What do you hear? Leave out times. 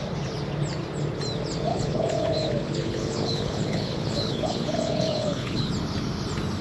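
Outdoor garden ambience of many small birds chirping over a steady low hum.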